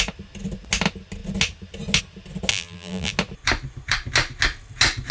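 Kitchen knife slicing a Korean radish thinly on a wooden cutting board: a run of sharp chops as the blade meets the board. The strokes get quicker in the second half, to about four a second.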